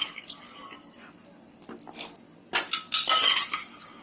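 Spatula scraping against a kadhai while stirring boiled black chickpeas into a wet masala, in three bouts with short pauses between.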